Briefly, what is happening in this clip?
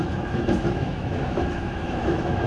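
Passenger train running along the track: a steady low rumble with scattered clicks from the wheels over the rails.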